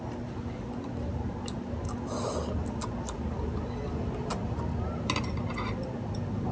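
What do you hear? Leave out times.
Eating noodles with metal chopsticks: irregular sharp clicks of the chopsticks against each other and the plate.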